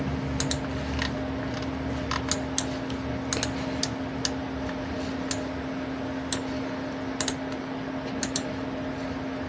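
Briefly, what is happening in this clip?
Scattered clicks of a computer mouse and keyboard, irregular and sometimes in quick pairs, over a steady low hum.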